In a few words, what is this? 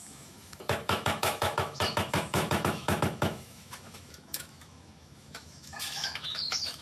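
knocking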